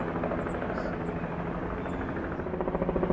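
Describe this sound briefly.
Helicopter rotor and engine noise overhead.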